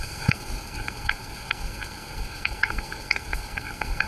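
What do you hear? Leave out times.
A ridden horse walking over dry fallen leaves.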